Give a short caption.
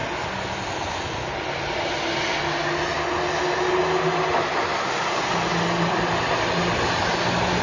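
Heavy rain falling as a steady hiss.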